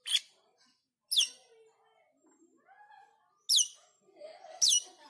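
Asian glossy starling calling: four sharp, high calls that fall steeply in pitch, with soft, low chattering notes between them.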